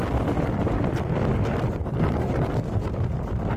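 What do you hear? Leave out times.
Strong wind buffeting the microphone over rough storm surf, waves breaking and churning on the shore.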